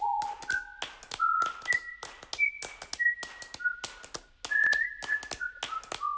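A whistled tune of short held notes, each at a different pitch, some sliding up slightly, over a string of quick, irregular sharp taps.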